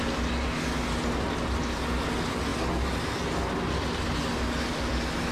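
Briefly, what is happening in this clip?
Water spraying from a hand-held shampoo nozzle onto a small dog in a stainless steel grooming tub, a steady hiss and splash, over the constant hum and rush of a running pet crate dryer's blower.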